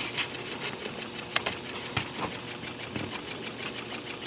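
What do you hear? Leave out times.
Small single-cylinder oscillating model steam engine running on compressed air: a rapid, even chuffing of exhaust with a hiss.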